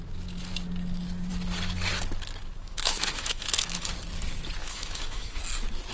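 Zucchini leaves and stems rustling and crackling as a hand pushes in among the plants, in irregular bursts from about two and a half seconds in, over a faint low hum.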